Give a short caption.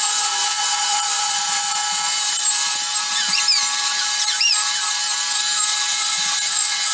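Handheld electric polisher with a foam pad running steadily against a car's paint: an even, high-pitched motor whine with several fixed tones that holds without change.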